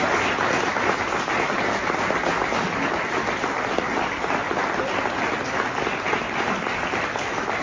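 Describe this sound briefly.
A roomful of people applauding steadily.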